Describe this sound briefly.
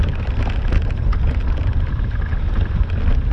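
Electric mountain bike riding over a dry, leaf-covered dirt and gravel track: wind rumbling on the microphone, with a constant crackle and rattle of tyres over leaves and stones.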